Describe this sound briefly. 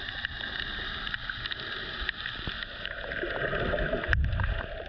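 Muffled underwater sound picked up by a camera held below the surface in shallow water: low churning and gurgling of water with a steady droning hum and a few small clicks.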